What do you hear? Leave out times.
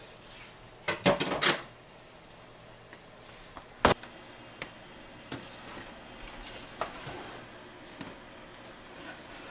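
Bakery kitchen work: scattered knocks and clatter of utensils and metal baking trays, the loudest as a tray is handled at the deck oven.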